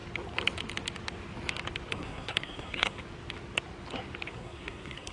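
Irregular crinkles, clicks and mouth smacks of someone sucking on and squeezing a plastic freeze-pop sleeve, over a steady low hum.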